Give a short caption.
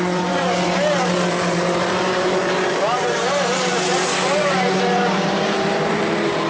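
Several four-cylinder Pony Stock race car engines running together at moderate revs, their pitches rising and falling and overlapping as the cars circle the track at reduced speed.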